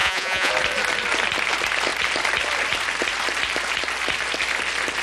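Studio audience applauding, many hands clapping at a steady level.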